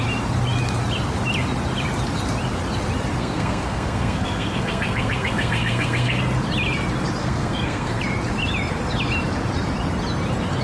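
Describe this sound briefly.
Small birds chirping again and again over a steady rush of wind and water from a moving pontoon boat, with a low motor hum underneath.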